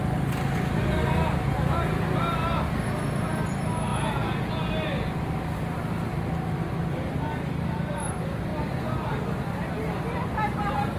Zhongyang N. Rd., Sanchong Dist., New Taipei City - SoundWalk, Traditional markets
Sanzhong District, New Taipei City, Taiwan, 9 November